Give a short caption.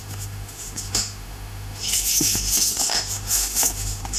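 Pokémon trading cards being handled: faint scattered clicks and taps as cards are set down and picked up.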